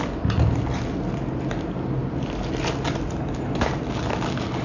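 Plastic poly mailer bag crinkling and rustling as it is cut open with scissors and handled, with irregular sharp crackles and snips.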